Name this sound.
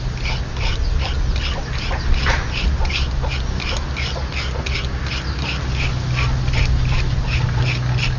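vegetable peeler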